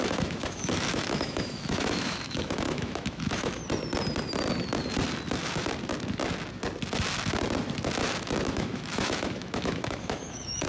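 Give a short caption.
Aerial fireworks display in a rapid barrage: booming shell bursts and crackling with no pause.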